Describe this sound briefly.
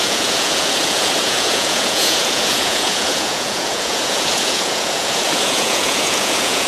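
Small river rapids rushing steadily over rocks, an even wash of white water.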